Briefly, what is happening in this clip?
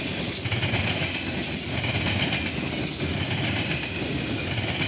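Freight train of covered hopper and tank cars rolling past, its steel wheels clattering over the rail joints in a steady, regular rhythm.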